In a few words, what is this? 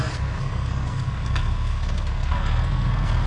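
4WD engine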